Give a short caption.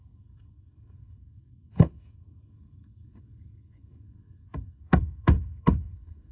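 Hammer blows on the weathered wood of an old swingset frame, knocking a board loose. A few scattered single blows come first.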